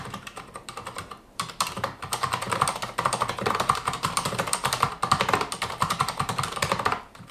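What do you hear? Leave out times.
Typing on a Durgod Taurus K310 mechanical keyboard with Cherry MX Silent Red linear switches: a rapid, continuous patter of keystrokes.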